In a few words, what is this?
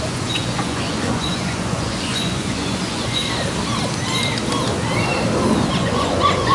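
outdoor ambience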